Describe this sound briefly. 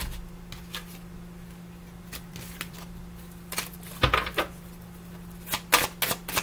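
Tarot deck being shuffled by hand.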